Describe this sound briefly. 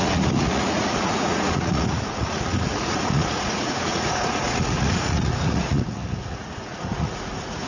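Electric multiple-unit passenger train running past close by, with a steady high whine from its running gear.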